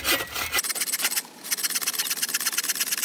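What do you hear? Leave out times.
A small hand saw cutting through a wooden branch.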